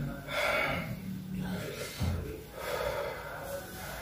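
A man breathing heavily through an open mouth, with loud breaths about half a second in and again near three seconds, and a short low bump just after two seconds.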